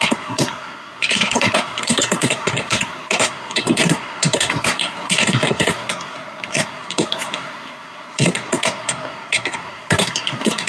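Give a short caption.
Typing on a computer keyboard: quick runs of keystrokes in bursts, broken by short pauses.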